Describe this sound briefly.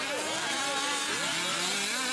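Several 1/5-scale RC off-road race trucks with small two-stroke gas engines, running together and each revving up and down, so that their pitches rise and fall over one another continuously.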